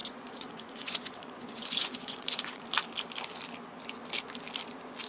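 Foil wrapper of a Magic: The Gathering Alliances booster pack crinkling and crackling as it is torn open and peeled off the cards, in an irregular run of sharp crackles.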